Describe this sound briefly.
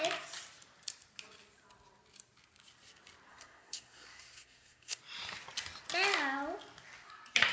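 Scissors snipping and plastic packaging crinkling as small toy blind-bag packets are cut open. A young girl's voice comes in short stretches between the cuts.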